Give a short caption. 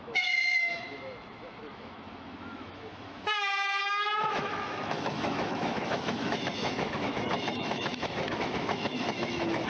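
Lastochka ES2G electric train sounding its horn.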